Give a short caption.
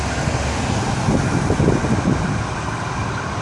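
Wind noise on the microphone, with a low rumble throughout, and an SUV driving past on the road.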